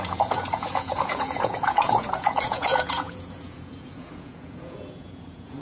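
Paintbrush swished and rattled around inside a stainless steel pot of water, clinking rapidly against the metal sides while the black acrylic paint is rinsed out. The clinking stops about halfway through.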